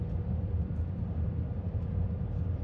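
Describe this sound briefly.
Cabin noise inside an Airbus A321 on final approach with flaps extended, heard over the wing: a steady low rumble of engines and airflow with a steady mid-pitched hum above it.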